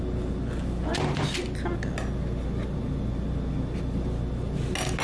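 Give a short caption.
A metal loaf pan and a knife clattering on a countertop.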